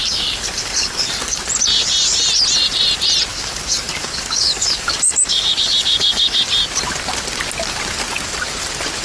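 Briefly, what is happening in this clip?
Wild songbirds singing.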